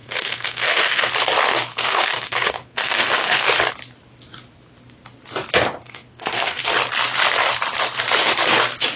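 Clear plastic bag crinkling as a card box is slid out of it. The rustling comes in two long spells, broken by a quiet pause of about two seconds near the middle.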